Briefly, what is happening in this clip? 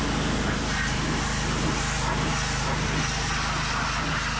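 Pressure washer running steadily: the hiss of the water jet striking a tractor's steel wheel hub and rim over the even hum of the washer's motor.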